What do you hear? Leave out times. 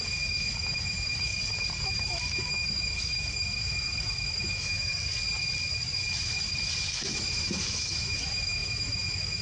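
Tropical forest ambience dominated by a steady, high-pitched insect drone, over a low rumble.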